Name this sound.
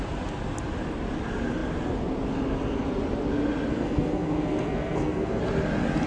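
hood latch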